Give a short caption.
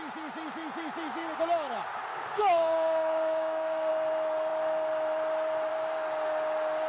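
Football commentator's drawn-out Spanish goal cry, "gol".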